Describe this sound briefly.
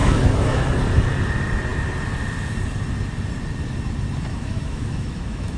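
Road traffic going past.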